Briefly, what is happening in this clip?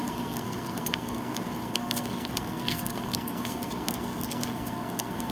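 A cat licking paste treat from a squeeze tube: quick, irregular wet tongue clicks and smacks.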